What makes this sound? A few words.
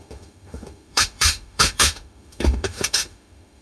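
door handle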